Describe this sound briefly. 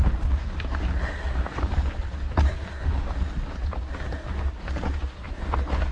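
Low rumble of wind buffeting the camera's microphone, with scattered clicks and crunches of mountain bike tyres on loose gravel and stones during a steep uphill climb.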